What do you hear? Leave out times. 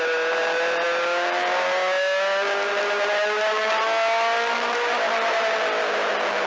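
Four-cylinder race car engine heard from inside the cabin under hard running.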